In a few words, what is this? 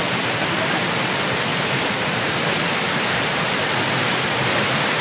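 flood water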